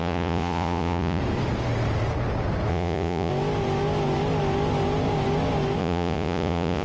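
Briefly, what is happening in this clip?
Dirt late model race car's Chevrolet 604 crate V8 at racing speed on a dirt oval.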